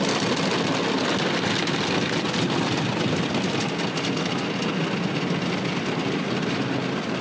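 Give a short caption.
Automatic car wash heard from inside the car's cabin: water jets spraying and streaming over the windshield and body, with the wash machinery running, a steady rushing noise.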